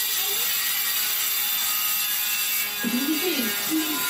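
A steady high-pitched hiss, with faint voices murmuring near the end.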